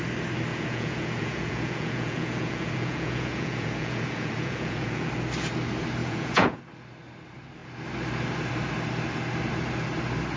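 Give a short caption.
Tugboat diesel engine running with a steady low hum.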